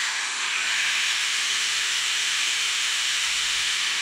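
Vacuum cleaner run in blowing mode, a loud steady rush of air from its nozzle into a desktop PC case. The blast spins the cooler fan up to a very high speed, and its steady whine dips briefly and recovers partway through.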